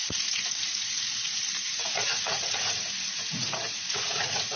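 Chopped ginger, garlic, green chillies and onion sizzling in hot coconut oil in a frying pan, with one sharp click about a third of a second in. From about two seconds in, a wooden spatula stirs and scrapes them around the pan.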